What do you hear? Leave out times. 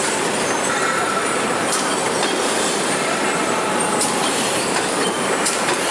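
Veneer composer (core veneer jointer) running: a steady mechanical clatter with a few sharp clicks scattered through it.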